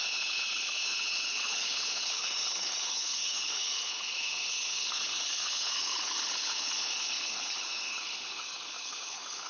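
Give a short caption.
Esky Big Lama radio-controlled coaxial helicopter in flight: its electric motors give a high whine over the rotor noise, wavering slightly in pitch.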